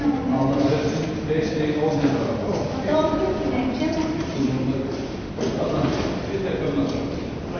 berlin, urban hospital, ground level, 6 elevators, people moving, shuffling, steps
Berlin, Germany, 11 January 2010, 14:45